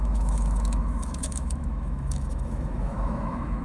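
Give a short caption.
Car interior while stopped in traffic: a steady low engine rumble, with cross traffic passing and scattered small irregular clicks and rattles.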